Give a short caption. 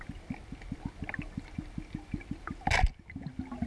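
Water sloshing and gurgling around a diver's camera at and below the sea surface.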